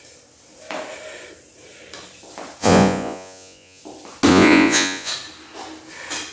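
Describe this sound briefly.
Mop and its long handle knocking and scraping on a wet tiled floor as it is pushed along.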